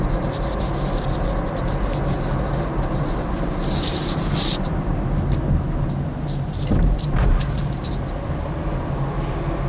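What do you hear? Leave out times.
Steady road and engine noise of a moving car heard from inside its cabin.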